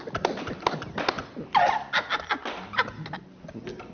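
A small group laughing, with a run of sharp hand claps and slaps in the first couple of seconds; the laughter dies down near the end.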